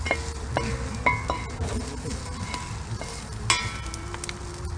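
Yakisoba noodles sizzling in a stainless steel frying pan while two spatulas stir and toss them, with scattered clinks and scrapes of the spatulas against the pan. The sharpest clink comes about three and a half seconds in.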